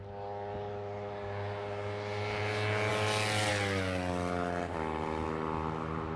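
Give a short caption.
Kawasaki Ninja 300 race motorcycles, small parallel twins, run at high revs down the straight.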